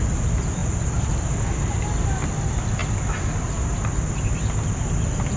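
A steady high-pitched insect drone over a low, constant outdoor rumble.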